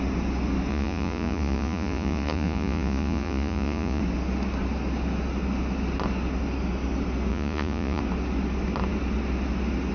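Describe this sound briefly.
Steady cabin noise inside a Boeing 757-200 taxiing: the jet engines at low thrust and the cabin air hum, with a faint steady tone and a few sharp clicks.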